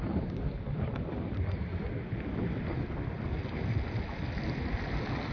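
Wind buffeting the microphone outdoors, a steady low rumbling noise.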